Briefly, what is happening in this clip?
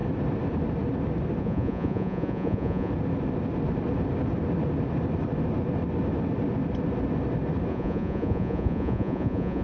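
Cabin noise inside an Airbus A321 in flight: a steady drone of the engines and airflow, heavy in the low end with a faint steady tone on top.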